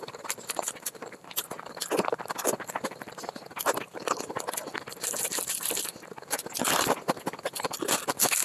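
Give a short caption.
Close-miked eating sounds of a person eating rice and egg curry by hand: chewing with mouthfuls of soft rice, and irregular wet clicks and smacks from the mouth and fingers.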